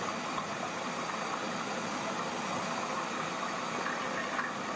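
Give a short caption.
Flexible-shaft drain-cleaning machine running steadily, its motor spinning the cable inside a clogged kitchen sink drain pipe to scour it clear.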